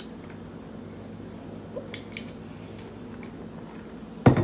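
Someone drinking from a lidded plastic tumbler: quiet sips with a few small clicks, then a short loud thump about four and a half seconds in.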